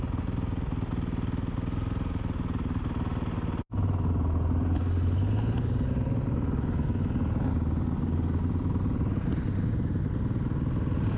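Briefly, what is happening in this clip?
Honda CRF dirt bike's four-stroke single-cylinder engine running while being ridden, its pitch rising and falling with the throttle.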